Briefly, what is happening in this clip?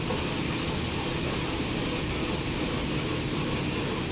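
Automatic spray-painting machine running with a steady mechanical hum, its spray guns hissing, the hiss cutting in and out several times. A few light knocks.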